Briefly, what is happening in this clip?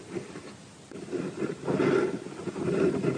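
Small metal parts of a model Stirling engine being handled: a dense, rapid crackle of fine clicks and scraping in two stretches.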